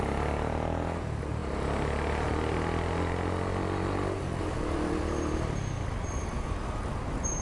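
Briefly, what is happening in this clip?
Sport motorcycle's engine running under way, its pitch rising and falling with throttle and gear changes, over a steady rush of wind and road noise.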